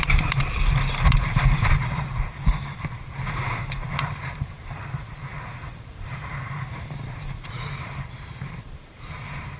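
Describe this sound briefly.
Downhill mountain bike speeding down a dirt trail: tyre rumble and wind on the microphone, with a rapid run of sharp rattles and clacks as the bike hammers over bumps.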